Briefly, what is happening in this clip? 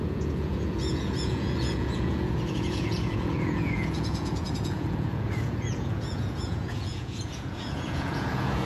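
Road traffic passing on a multi-lane road, engine notes swelling and dropping in pitch as vehicles go by, with birds chirping throughout.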